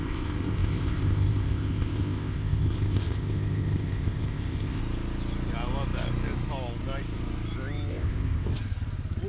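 Off-road vehicle engine running steadily while under way, with a few short sharp knocks and brief voices over it.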